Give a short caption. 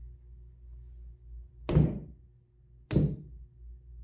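Rubber mallet whacking down onto wet paint puddles on a stretched canvas.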